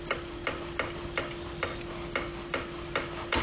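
Even mechanical ticking, about two to three ticks a second, over a faint steady hum, with one louder click about three and a half seconds in.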